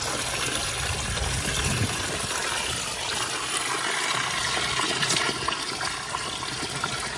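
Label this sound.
trickling water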